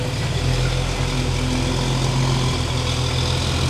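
Jeep Wrangler TJ engine running steadily at low revs.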